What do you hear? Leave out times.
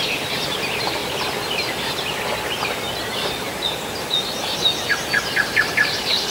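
Several birds singing at once, overlapping songs of rapid trills and chirps.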